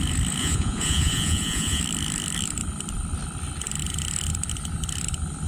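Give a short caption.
Steady outdoor background noise: a low rumble under steady high-pitched tones.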